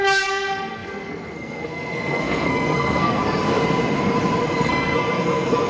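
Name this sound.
subway train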